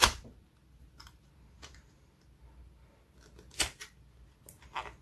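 Scissors snipping at the packing tape on a small cardboard box: a few short, sharp snips, the loudest about a quarter second in and another near four seconds, with fainter ones between.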